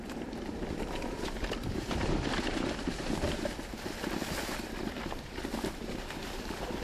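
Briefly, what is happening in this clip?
Ride noise from an electric mountain bike rolling over a grassy, bumpy forest trail: wind on the microphone and the rumble of the tyres, with many small knocks and rattles from the bike over the bumps.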